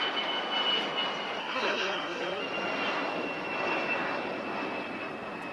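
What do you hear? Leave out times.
Cessna Citation X business jet's Rolls-Royce AE 3007 turbofans on departure: a high whine that slowly falls in pitch over a steady rushing jet noise.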